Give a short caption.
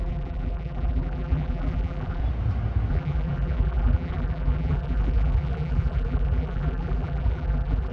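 Tokyo Metro 16000 series subway train running through a tunnel, heard from inside the front cab.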